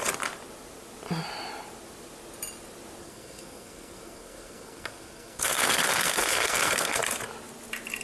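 Clear plastic bag of chopped pecans crinkling as it is handled: a short rustle at the start, a mostly quiet spell with a few small clicks, then a loud stretch of crinkling over the last three seconds.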